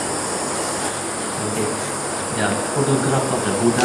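Insects chirring steadily in the background, a continuous high trilling. A faint low murmur comes in over it in the second half.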